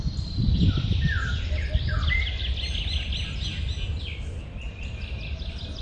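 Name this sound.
cow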